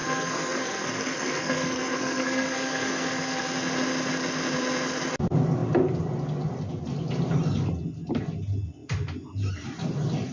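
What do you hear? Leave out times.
Electric countertop blender running steadily, puréeing a thick orange mixture.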